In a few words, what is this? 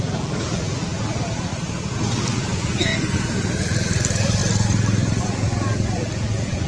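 background noise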